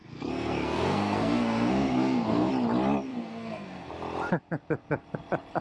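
Royal Enfield Himalayan 452's single-cylinder engine under hard acceleration: the note climbs and wavers for about three seconds, loud enough that the rider jokes it will rile the locals, then eases off. A man laughs near the end.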